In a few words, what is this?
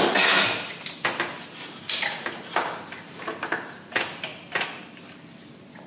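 hand tools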